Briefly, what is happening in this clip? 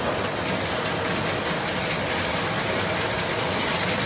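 Automatic chain link fence weaving machine running: a loud, dense, rapid metallic clatter from the wire-forming head. The clatter dips briefly several times, with short pitched tones near the dips.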